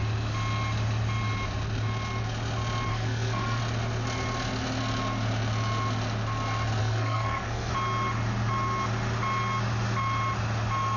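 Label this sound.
wheel loader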